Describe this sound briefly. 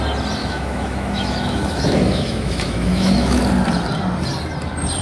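Low, steady rumble of a vehicle engine, with a faint hum in it and a few bird chirps above.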